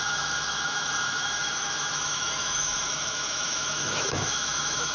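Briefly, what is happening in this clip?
Santoker Q5 coffee roaster running steadily mid-roast: an even motor-and-fan whir with several constant tones. One sharp knock.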